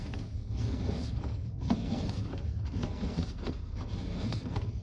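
Drain inspection camera's push rod being fed by hand into a sewer pipe, with irregular rubbing and scraping strokes over a steady low hum.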